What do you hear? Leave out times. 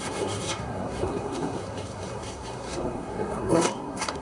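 Metal scraper scraping old gasket sealant off the valve-cover mating flange of a Honda GCV190 engine's cylinder head, a scratchy rasping with many small ticks.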